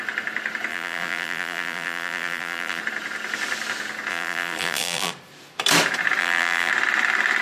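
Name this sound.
cassette deck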